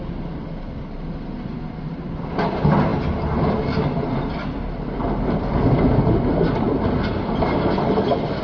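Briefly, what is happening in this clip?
Crawler excavator's diesel engine running and working its hydraulics, rising in several loud surges as it digs and swings.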